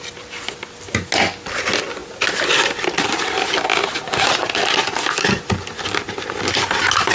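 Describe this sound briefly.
Westcott scissors snipping the plastic fastenings of a boxed doll, mixed with irregular crinkling, rustling and clicking of the cardboard box and plastic packaging as it is handled.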